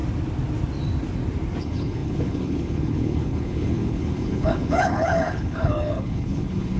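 A rooster crowing once about five seconds in, in two parts, over a steady low rumble.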